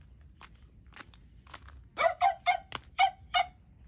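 Footsteps crunching on a gravel path at a walking pace. About halfway through, an animal gives six short, sharp calls in quick succession, the loudest sound here.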